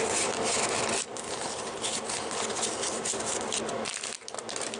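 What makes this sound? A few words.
foil wrapper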